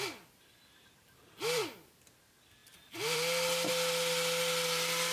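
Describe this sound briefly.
Small DC hobby motor with a plastic propeller, run from a USB charger through a homemade micro USB socket.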